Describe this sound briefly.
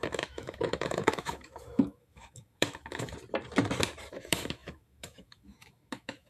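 Scissors snipping and crunching through a toy's plastic blister pack and cardboard backing, with irregular sharp cuts and the crackle of the plastic being handled.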